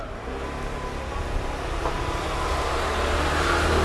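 A road vehicle's engine running on the street, a steady low hum that grows gradually louder as it approaches.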